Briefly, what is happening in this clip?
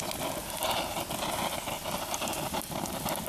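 Campfire of split logs crackling, with irregular sharp pops from the burning wood.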